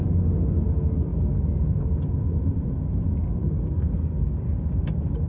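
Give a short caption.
DAF truck's diesel engine running steadily at low revs, heard from inside the cab.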